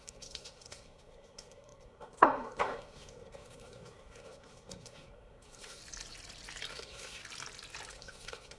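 Water poured from a glass jug into a baking pan of beans, a faint steady trickle and splash from about five and a half seconds in. A single short knock comes about two and a half seconds in.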